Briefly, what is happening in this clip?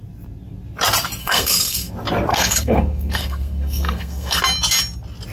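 Pieces of scrap steel, old leaf springs and metal bars, clanking and clinking against each other as they are picked through and pulled from a scrap pile: a string of sharp, ringing metal knocks.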